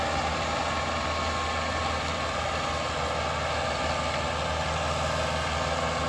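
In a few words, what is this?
tractor engine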